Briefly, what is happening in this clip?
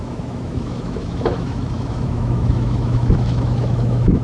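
Steady low hum and rumble of outdoor background noise.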